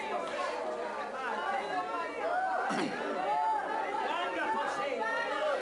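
A congregation praising aloud all at once: many voices calling out and overlapping, with one louder cry about two and a half seconds in.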